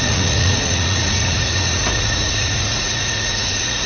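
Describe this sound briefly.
Concrete block-making line machinery running steadily: a low hum under a constant hiss and high whine.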